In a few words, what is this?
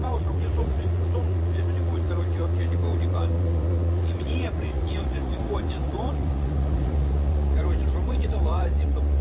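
car engine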